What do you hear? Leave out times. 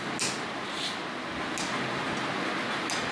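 Dog nail clippers snipping a golden retriever's nails.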